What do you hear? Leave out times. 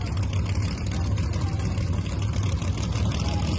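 Drag racing car engine running loudly and steadily at the starting line.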